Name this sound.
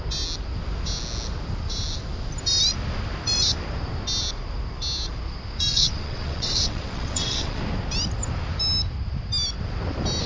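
variometer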